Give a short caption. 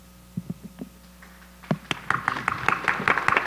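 Audience applause.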